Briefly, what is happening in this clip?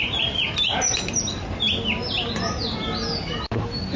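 Small birds chirping busily, with short falling chirps over and over. A few sharp clinks of a metal ladle against an aluminium pot and steel plate sound out as cooked rice is dished out.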